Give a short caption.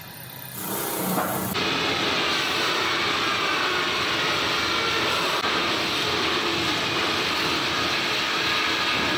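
Stainless steel sink polishing machinery running.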